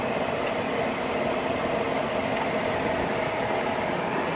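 Ford Fiesta's electric radiator cooling fan running with a steady whoosh on a cold engine, the sign of a faulty fan relay that keeps it switched on. A brief click sounds near the end.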